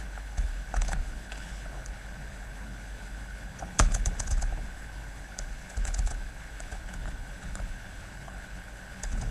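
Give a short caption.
Typing on a computer keyboard: irregular runs of keystroke clicks.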